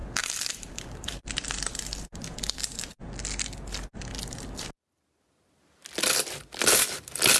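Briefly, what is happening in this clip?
Hands squeezing and pressing slime and squishy toys, making wet squishing, crinkly sounds. Three stretches of it, split by two brief silences: a steady squishing.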